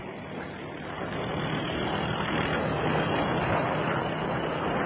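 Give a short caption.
Wind buffeting the microphone of a phone filming from a moving vehicle, with the steady drone of a motorcycle engine underneath.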